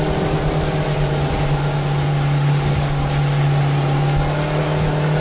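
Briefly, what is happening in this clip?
Small motor of a toy motorboat buzzing steadily at one pitch, with water churning around the hull.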